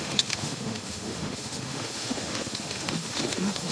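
Footsteps crunching through snow at a walking pace, with small irregular crunches.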